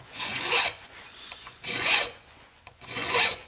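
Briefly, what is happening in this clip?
Hand file rasping on a small metal plate clamped in a bench vise, filing down a tab on its edge.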